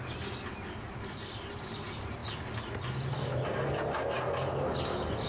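Small birds chirping in short calls over a steady low hum, with a few clicks and a rustle in the second half.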